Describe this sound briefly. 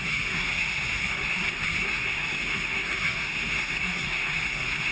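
Cessna 182 single-engine piston airplane in flight: engine and propeller drone at a constant pitch with a steady hiss of air.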